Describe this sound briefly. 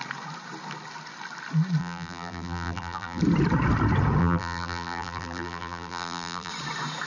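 Scuba diver breathing through a regulator underwater.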